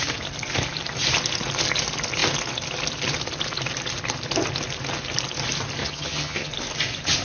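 Thick tomato and onion sauce simmering in a tajine, with faint, irregular small bubbling pops over a light hiss.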